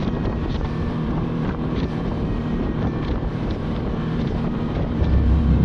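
Motorboat underway at speed: a steady engine drone mixed with wind on the microphone and water rushing past the hull. About five seconds in, a deeper low rumble comes in and the whole sound gets louder.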